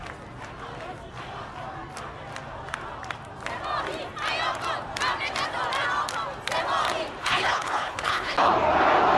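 Large crowd of protesters chanting slogans in unison, with rhythmic hand-clapping about three claps a second, swelling louder from about three and a half seconds in. Near the end the sound changes abruptly to a louder, denser mass of chanting voices.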